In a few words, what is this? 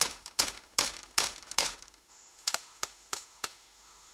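wood chopping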